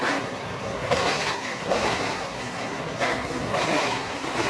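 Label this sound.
freight train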